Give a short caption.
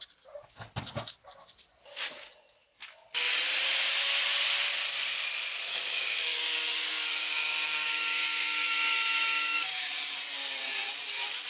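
Intermittent rubbing and scraping as a paper template is handled and traced onto a rusty steel saw blade.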